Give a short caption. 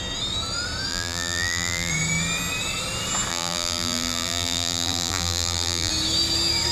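Brother Hobby Speed Shield 2400 KV brushless drone motor spinning up on a thrust stand with no propeller, driven by a steady automated throttle ramp for a KV test.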